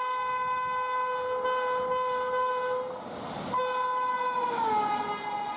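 Rajdhani Express locomotive's horn sounding a long steady chord, breaking off about two and a half seconds in, then blowing again and dropping in pitch as the locomotive passes at speed. The rushing of the passing coaches rises near the end.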